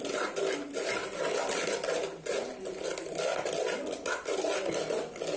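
Metal spoon stirring and scraping thick, stiffening slime in a metal bowl, in a quick, uneven run of strokes.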